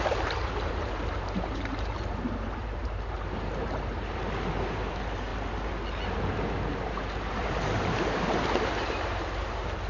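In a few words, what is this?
waves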